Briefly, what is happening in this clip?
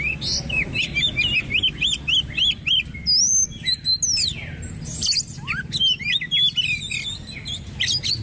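Oriental magpie-robin singing a long, unbroken run of loud, sharp whistles, chirps and fast trills, fired off in rapid volleys.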